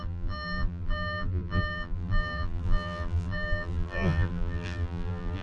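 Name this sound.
car warning chime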